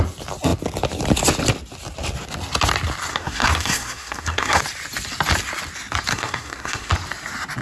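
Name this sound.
paper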